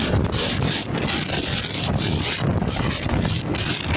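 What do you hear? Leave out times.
Wind buffeting the microphone of a phone carried on a moving motorcycle at about 60 km/h, a loud, gusty rush, with the motorcycle's engine and road noise underneath.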